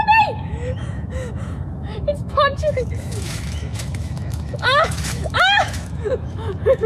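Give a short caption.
A woman's pained cries and whimpers while she stands barefoot on Lego bricks.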